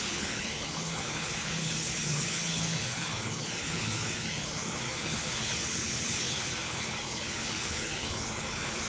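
Quick 861DW hot air rework station blowing a steady rush of hot air, heating a phone screen so it can be pried off.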